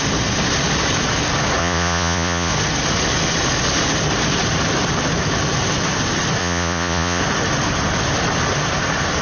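Loud, steady wind noise rushing and buffeting the microphone, with heavy low rumble, cutting off abruptly near the end.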